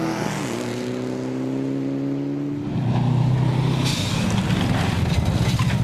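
Rally cars at full throttle on a gravel stage: first a rally car's engine holding a steady high note with one quick gear change as it drives away, then, about two and a half seconds in, a Subaru Impreza's flat-four engine running louder and rougher as it slides through a bend, with gravel hissing under the tyres. Near the end the engine note drops briefly, then climbs again.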